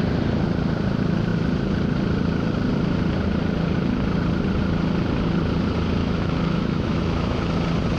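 Helicopter in flight, a steady drone of engine and rotor mixed with wind rush, picked up by a camera mounted outside on the skid.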